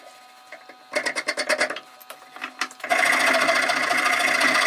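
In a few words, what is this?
hand sanding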